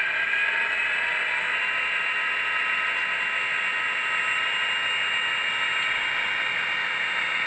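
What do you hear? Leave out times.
Sound decoder in an HO-scale SD40-2 model locomotive playing diesel prime mover sound through its small speaker.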